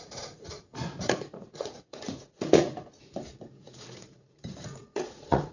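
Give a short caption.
Kitchen prep sounds: a knife cutting carrot on a wooden cutting board in a run of irregular knocks, with clinks of kitchen utensils.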